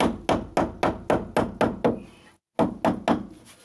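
Hammer driving a nail into an upright wooden post: quick, even blows at about four a second, with a short pause about two and a half seconds in before the blows start again.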